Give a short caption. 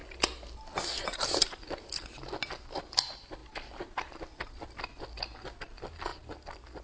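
Close-miked chewing of crisp food, a dense run of short crunches, louder in a few stretches.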